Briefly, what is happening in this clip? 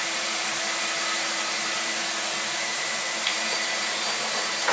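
Suction motor of a home-made screenprinting vacuum table running steadily with an even hum, holding the paper flat on the bed.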